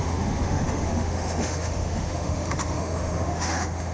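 A steady low rumble under a constant hiss, with a couple of brief sharp noises near the end.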